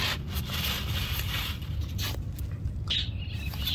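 Light rustling and scraping handling noises, a few short scrapes over a low steady background rumble.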